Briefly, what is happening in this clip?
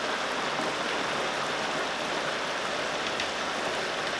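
Hot oil in an electric deep fryer bubbling and sizzling steadily around frying pork wontons. A few light clicks come from metal tongs against the wire fry basket.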